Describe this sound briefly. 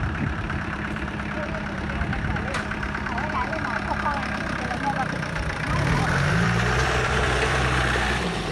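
An engine running steadily under faint voices.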